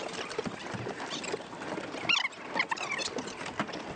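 Footsteps and the knocking and rattling of carried fishing gear as several people walk along a wooden walkway, with a few short high squeaks near the middle.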